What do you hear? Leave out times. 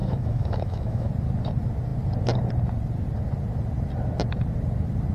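Steady low rumble of a running motor-vehicle engine, with scattered light clicks and crackles.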